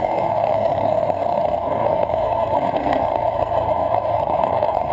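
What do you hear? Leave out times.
Yamaha YZ450F four-stroke single-cylinder dirt bike engine running at riding speed.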